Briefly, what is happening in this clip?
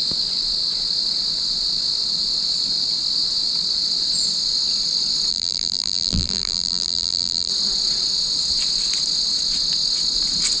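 Steady, unbroken high-pitched chorus of insects such as crickets, with a few short knocks and taps.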